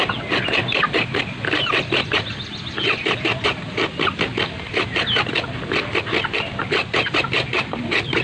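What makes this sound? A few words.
coconut grater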